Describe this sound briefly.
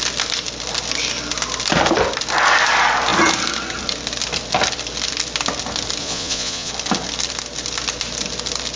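Rice and broccoli sizzling in a frying pan on the stove, a steady crackle. Over it come clicks and rustles of plastic food containers being handled.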